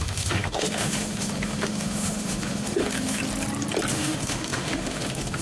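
Water pouring from a watering can onto loose garden soil around a freshly planted tomato, a steady soft trickle. A couple of brief sharper clicks stand out about two and a half and three and a half seconds in.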